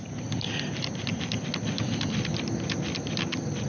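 Daiwa Alphas Air TW baitcasting reel being cranked to retrieve line after a cast: a steady running sound with a rapid, even run of light ticks, several a second.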